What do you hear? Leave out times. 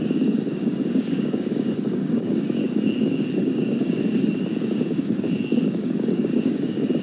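A steady low rumbling noise with a faint, thin, high-pitched whine over it, broken by a few brief clicks and short dropouts.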